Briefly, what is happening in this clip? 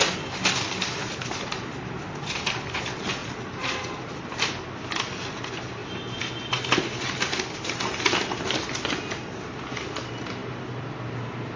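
Paper and card being handled: stickers, a printed card and a folded booklet picked up and opened, giving irregular crisp rustles and taps over a faint low hum.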